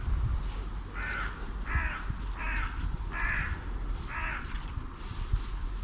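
A crow cawing five times, roughly one caw a second, over a low rumble.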